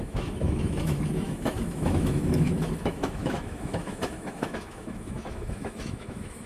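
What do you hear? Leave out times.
Passenger coaches and a caboose of a train rolling past at close range.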